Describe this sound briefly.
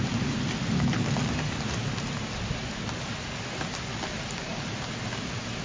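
Steady heavy rain with rolling thunder.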